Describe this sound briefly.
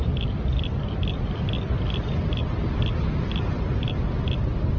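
Heavy surf breaking on a rock shelf, with wind rumbling on the microphone.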